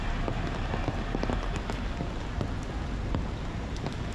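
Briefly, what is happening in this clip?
Steady rain, with sharp drop hits scattered irregularly through it.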